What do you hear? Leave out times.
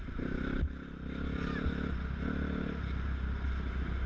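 Motocross dirt bike engine revving hard and gliding up and down in pitch under acceleration, with gusts of wind noise on the helmet-mounted microphone.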